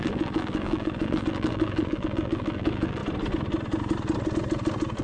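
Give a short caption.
300 cc two-stroke enduro dirt bike engine running steadily at low revs, with an even pulsing beat.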